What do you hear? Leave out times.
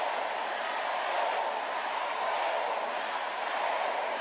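A large congregation praying aloud all at once, many voices blending into a loud, steady roar of fervent prayer.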